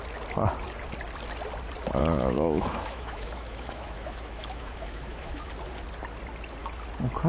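Creek water flowing in a steady, soft rush. Brief wordless voice sounds break in, the longest about two seconds in.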